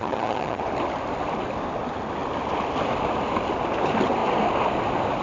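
Seawater washing and foaming around the boulders of a rock groyne, a steady rushing churn that swells a little about four seconds in.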